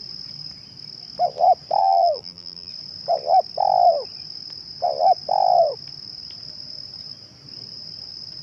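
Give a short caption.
Spotted dove, the trained decoy, cooing.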